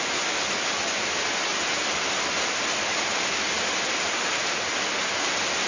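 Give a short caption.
Steady, unchanging rushing noise that spreads evenly from low to high pitch, with no tones or breaks.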